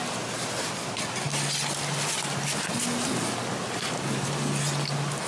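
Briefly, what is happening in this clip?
A cleaver cutting into a raw plucked duck on a stone slab, with scattered sharp clicks and taps of the blade and the handling of the carcass.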